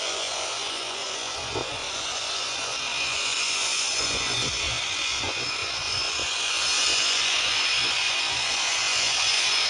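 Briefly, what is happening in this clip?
Floatplane engine heard from across the water: a steady, high-pitched drone.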